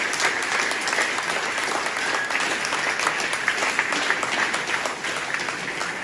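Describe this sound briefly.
Audience applauding, many hands clapping at once.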